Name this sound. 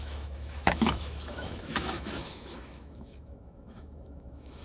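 footsteps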